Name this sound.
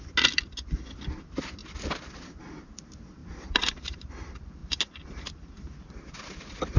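bolts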